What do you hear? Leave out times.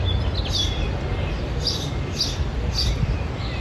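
A small songbird chirping repeatedly: short high chirps in groups of two or three, over a steady low rumble.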